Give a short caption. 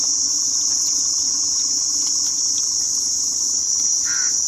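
Insects chirring in a loud, unbroken high-pitched drone.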